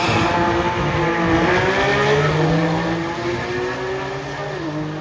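Two drag-racing cars, a red Porsche 911 and a silver BMW coupe, accelerating hard off the start line at full throttle. The engine notes climb and drop back at upshifts, and grow gradually quieter as the cars pull away down the strip.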